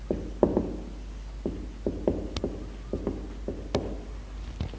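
Marker pen writing on a whiteboard: about a dozen short, irregular taps and strokes as the letters go down.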